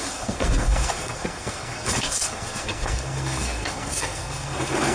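Fabric pieces and a cardboard book cover being handled on a cutting mat: soft rustling with a few light knocks and a low thud about a second in.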